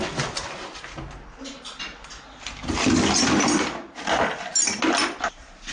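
Loose metal bike parts clinking and clattering as they are picked out of one plastic crate and dropped into another, with a louder, denser burst of rattling about two and a half seconds in and a few more knocks shortly after.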